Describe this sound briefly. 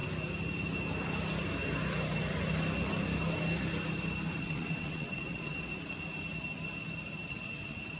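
Steady outdoor drone.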